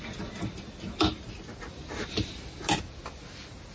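Small flat screwdriver prying a steel circlip off a fan's blade shaft: two sharp metallic clicks about a second and a half apart, with a few fainter ticks between and after.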